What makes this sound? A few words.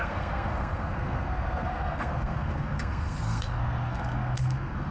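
car door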